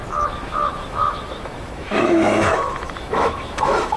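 A run of short, evenly spaced animal calls, a little more than two a second, that stops about a second in. About two seconds in comes a single louder, lower call lasting about half a second, followed by a few fainter calls near the end.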